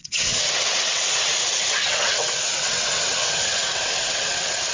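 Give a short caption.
Frying in hot oil.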